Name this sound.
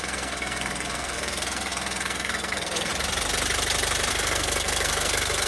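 truck engine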